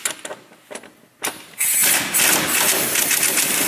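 A few clicks and knocks as the socket is set on the bolt. Then a pneumatic impact wrench runs loudly for about two seconds, undoing a strut top-mount bolt, and stops near the end.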